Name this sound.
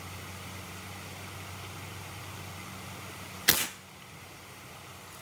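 spear shot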